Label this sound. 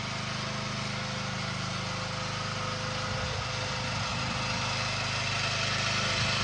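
excavator engine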